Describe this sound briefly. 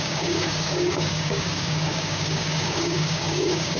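Onion-tomato masala frying in oil in a non-stick pan, sizzling steadily while a wooden spatula stirs and scrapes it; this is the bhunai stage, cooked until the oil rises to the top.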